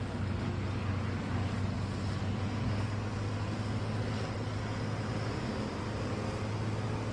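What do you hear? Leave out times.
International farm tractor's engine running hard under load as it drags a weight-transfer pulling sled, a steady, deep engine drone.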